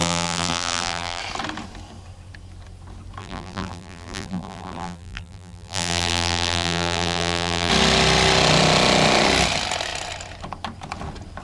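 Rapala electric fillet knife running as it cuts a walleye fillet, a steady motor buzz in two spells: briefly at the start, then again for about four seconds from the middle. In between it is quieter, with small knocks and clicks.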